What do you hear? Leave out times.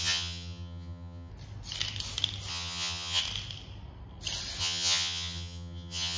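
Aerosol can of Mr. Top Coat flat clear lacquer rattling as it is shaken.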